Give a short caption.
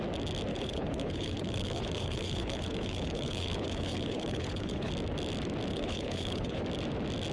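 Steady road and wind noise from a vehicle travelling along a paved road, with a low, even hum underneath and a constant high hiss, unchanging throughout.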